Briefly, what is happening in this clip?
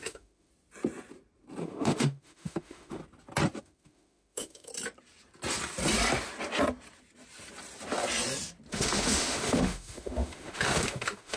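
Cardboard box packaging being handled: irregular rustling, scraping and a few knocks as the flaps and inner cardboard pieces are moved, with short quiet gaps between.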